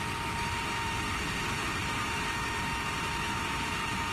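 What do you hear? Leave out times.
Rolls-Royce Trent 895 three-shaft turbofan on a Boeing 777 running steadily at high power on a ground engine run: a loud, even rush with several steady whining fan tones over it.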